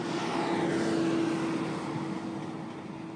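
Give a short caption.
John Deere tractor towing a silage trailer drives past.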